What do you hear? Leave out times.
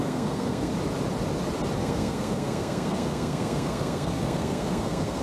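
Steady rush of a river waterfall, white water cascading over rock ledges, with some wind on the microphone.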